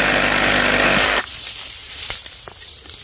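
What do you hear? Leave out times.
Bauer 20V brushless compact reciprocating saw with a 9-inch Diablo pruning blade cutting through saplings and branches, run in six short bursts with pauses between.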